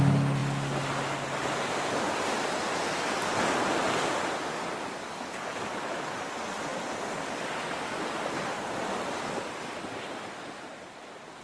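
Ocean surf washing onto a beach, with wind, swelling and easing and slowly fading away toward the end.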